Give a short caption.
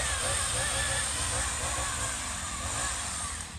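Troy-Bilt TB685EC four-cycle string-trimmer engine powering a pole saw attachment, its revs wavering up and down.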